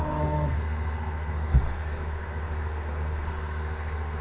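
Steady low electrical hum in the recording. At the start a held, wordless vocal 'mmm' fades out, and a single click sounds a little under two seconds in.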